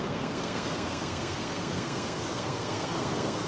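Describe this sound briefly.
Small lake waves breaking and washing on the shore of Lake Michigan.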